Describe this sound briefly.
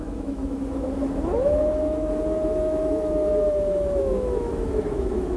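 Arctic wolf howling: a low held note.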